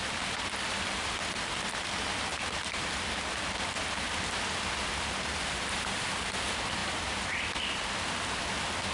Morning in the mountains, Bird sounds, Traffic Sound, raindrop
Zoom H2n MS+XY
Puli Township, 水上巷